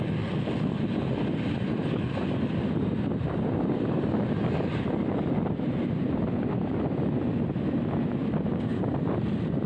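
Steady wind buffeting on the microphone of a moving vehicle, with engine and road noise underneath.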